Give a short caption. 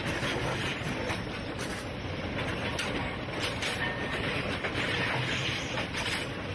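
Track-renewal train at work: a steady machinery noise with frequent irregular clanks and knocks as concrete sleepers are handled and laid under the rails.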